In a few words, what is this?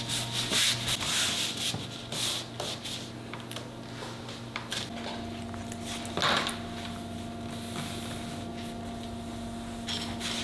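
leather rubbing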